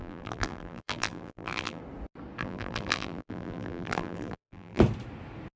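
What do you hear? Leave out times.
Packaging being handled and torn open during an unboxing.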